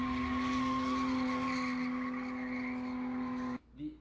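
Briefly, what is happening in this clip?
Jaguar F-Type spinning donuts: the engine held at a steady high rev while the rear tyres squeal and skid.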